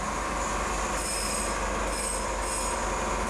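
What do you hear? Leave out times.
Machinery running in a machine shop: a steady, high-pitched metallic whine made of several tones held at once, over a low hum.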